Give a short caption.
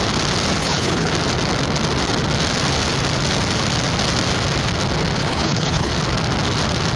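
Steady wind buffeting and rumbling road noise from riding in a moving vehicle.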